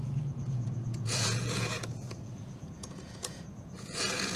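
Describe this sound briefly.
Round chainsaw file in a filing guide rasping across the cutters of a Stihl saw chain.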